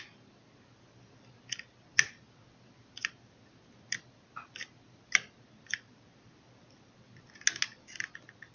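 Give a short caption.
Keys of a 16-key calculator-style matrix keypad being pressed and released with sharp clicks.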